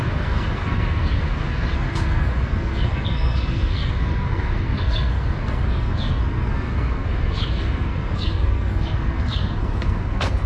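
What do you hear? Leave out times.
Street ambience.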